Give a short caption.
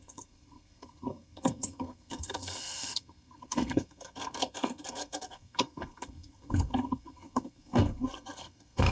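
Hands freeing a foil-taped defrost sensor from the evaporator tubing inside a freezer: irregular clicks, scrapes and rustling.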